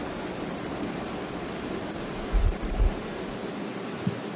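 Steady rushing of water from Brooks Falls, with scattered short, high ticks, often in quick pairs, and a brief low rumble a little before the middle.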